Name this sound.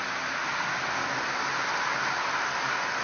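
toy train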